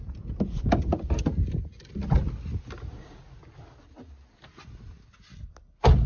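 Knocks and bumps of a Suzuki Jimny's door and cabin as someone climbs out through the open door. One loud thunk comes about five and a half seconds in.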